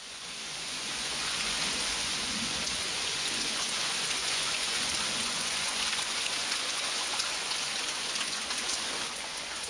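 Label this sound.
rain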